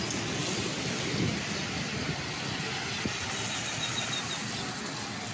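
Toyota Tundra pickup truck driving past on wet asphalt, its tyres hissing on the wet surface over a low engine rumble, swelling about a second in. A single short knock about two and a half seconds in.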